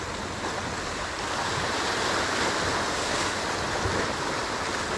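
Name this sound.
sea waves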